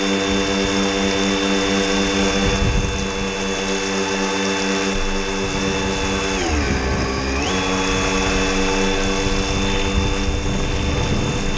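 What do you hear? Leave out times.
Electric motor of a radio-controlled model boat running under power, a steady whine heard from on board.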